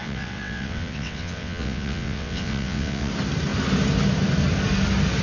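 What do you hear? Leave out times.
Eating sounds: chewing on fried chicken and a metal spoon scooping and clicking faintly in a cardboard meal box, over a steady low hum.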